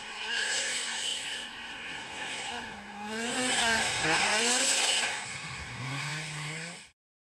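Stock Polaris 900 Dragon snowmobile's two-stroke twin engine revving under throttle: the pitch holds high, drops sharply about four seconds in and climbs again as the throttle is grabbed, then the sound breaks off abruptly about a second before the end.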